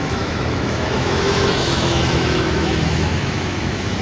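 A motor vehicle passing: a steady low engine hum, with a hiss that swells around the middle and fades again.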